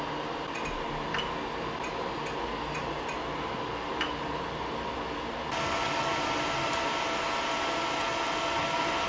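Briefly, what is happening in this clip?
Steady whirring hum of the Zonestar Z8PM4 Pro 3D printer's cooling fans running while the machine is powered on, with a few light clicks.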